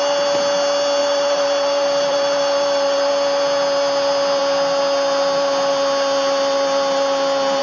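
A football commentator's long, held goal shout, 'goooool', sung out on one steady pitch over an even roar of the stadium crowd, celebrating a Peñarol penalty goal.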